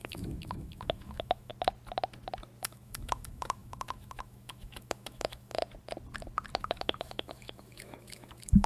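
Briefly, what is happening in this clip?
Close-miked ASMR mouth sounds, a rapid run of wet clicks and smacks, mixed with tapping on a backlit computer keyboard.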